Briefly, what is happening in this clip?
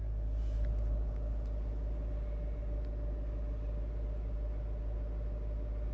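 Range Rover L322's engine idling, heard from inside the cabin as a constant low rumble with a steady hum.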